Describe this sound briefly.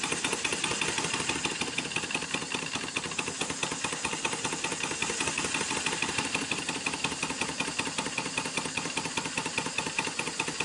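Model beam steam engine running under a centrifugal flyball governor, with a rapid, even rhythmic beat.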